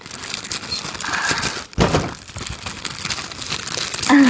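Clear plastic packaging bags crinkling and rustling, with a sharp knock about two seconds in. Near the end comes a brief pitched vocal sound.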